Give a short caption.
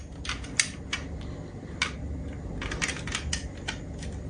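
Small diecast metal toy cars being handled: a scattered series of sharp clicks and clacks, with a few short stretches of scraping or rattling.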